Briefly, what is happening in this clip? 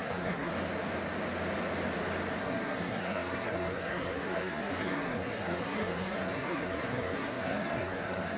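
Sightseeing boat's engine running steadily under way, a constant low hum over an even rushing noise.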